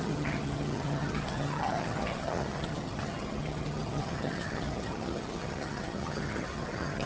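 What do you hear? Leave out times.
Thick semolina batter poured from a bowl onto a steel plate and scraped out by hand, heard faintly over a low steady hum with scattered light ticks.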